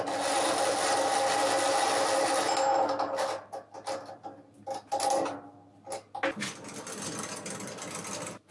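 Chuck key turning the scroll of a lathe's three-jaw chuck: a metallic whirring rasp for about three and a half seconds. A sharp metal clank follows near the middle, then a second, quieter stretch of turning that stops about a second before the end.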